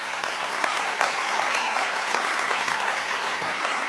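Audience applauding, a steady burst of clapping at the end of a spoken performance.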